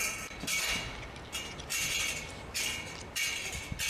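Footsteps crunching on gravelly dirt, about one and a half steps a second at a steady walking pace.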